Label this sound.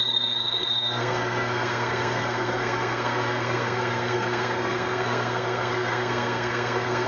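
lathe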